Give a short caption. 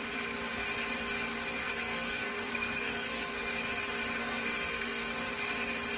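Steady whir of a film projector motor running, an even mechanical hum with several fixed tones that does not change.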